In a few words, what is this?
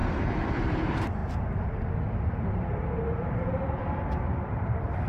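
car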